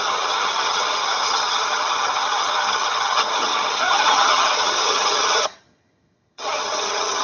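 Steady rushing hiss of a huge surge of seawater and spray. It cuts out to silence for under a second a little past halfway, then resumes.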